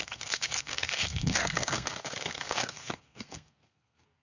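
Foil trading-card pack wrapper crinkling and tearing as it is ripped open by hand, for about three seconds, with a few separate crackles before it stops.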